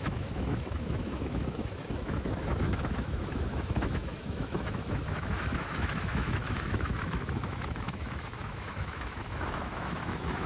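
Wind buffeting the microphone aboard a small boat running under way, a loud steady rumbling rush.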